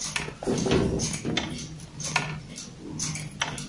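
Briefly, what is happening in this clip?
Wooden-gear wall clock ticking steadily.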